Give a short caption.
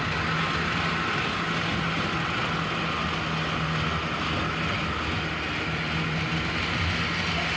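HO scale model train running on the track: a steady hum from the locomotive's small electric motor with wheel-on-rail rattle.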